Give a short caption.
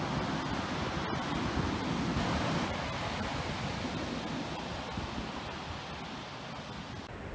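Rough surf breaking on the shore: a continuous wash of noise that swells and eases as the waves come in.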